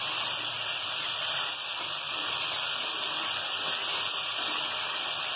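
Crab pieces frying in hot mustard oil in a karahi: a steady sizzle.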